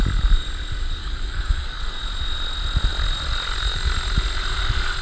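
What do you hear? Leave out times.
Radio-controlled scale Bell 47 model helicopter hovering, its rotor and drive giving a steady high whine over a rushing, gusty rumble of rotor wash on the microphone.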